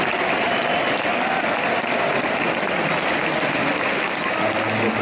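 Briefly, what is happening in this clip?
Football stadium crowd noise.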